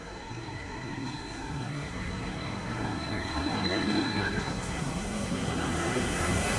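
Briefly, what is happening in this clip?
Stadler Variobahn tram pulling out of the platform and running past close by.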